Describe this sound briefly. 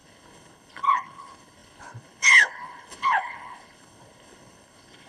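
Axis deer (chital) barking: four short, high-pitched barks, each dropping sharply in pitch.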